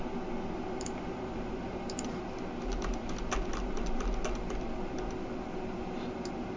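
Scattered, irregular light clicks from a computer mouse and keyboard during photo editing, over a steady low electrical hum, with a low thump at the very start.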